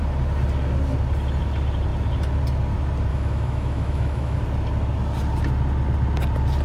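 Semi truck's diesel engine running steadily at low speed, heard from inside the cab, with a few light clicks in the last few seconds and a sudden sharp sound right at the end.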